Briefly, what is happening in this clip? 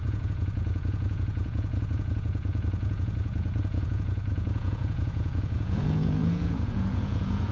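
Side-by-side UTV engine idling with a steady low drone.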